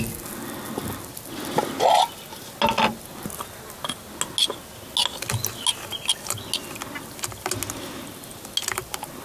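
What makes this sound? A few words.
pouring water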